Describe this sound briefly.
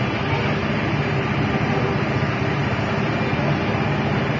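A vehicle engine running steadily: a low, even hum over constant street noise.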